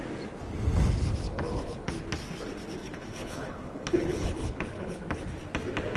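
Chalk writing on a blackboard: faint scratching, broken by a series of short, sharp taps as the chalk strikes the board.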